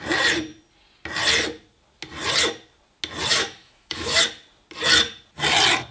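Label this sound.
hand file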